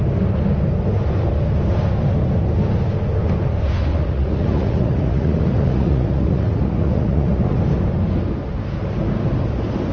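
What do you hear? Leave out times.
Venice vaporetto water bus under way: a steady low engine hum under water rushing past the hull, with wind buffeting the microphone.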